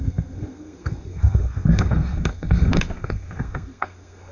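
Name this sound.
keyboard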